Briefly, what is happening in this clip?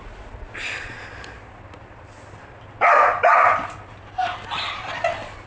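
Labrador barking in short volleys at a talking cactus toy.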